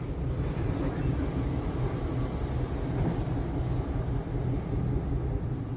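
Slow-moving freight train slowing to a stop. The diesel locomotive's engine runs with a steady low rumble under the noise of the hopper cars rolling on the rails.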